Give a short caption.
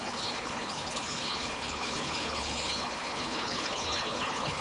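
Steam locomotive 46115 Scots Guardsman, heard at a distance as a steady hiss and rumble, with small birds chirping throughout.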